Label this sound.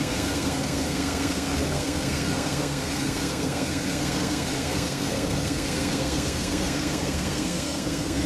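steam locomotive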